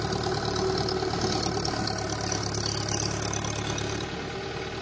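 Mahindra Yuvo 475 tractor's four-cylinder diesel engine running steadily at low speed as it pulls a trailer away, growing slightly quieter about four seconds in.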